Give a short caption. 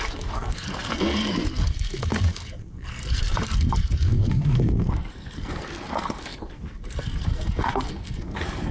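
Water slapping and lapping against the hull of a drifting jet ski, with gusts of wind buffeting the microphone.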